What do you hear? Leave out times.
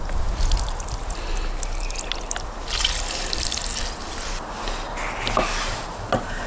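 Orange juice squeezed by hand, trickling and dripping into a plastic bowl of raw sturgeon steaks.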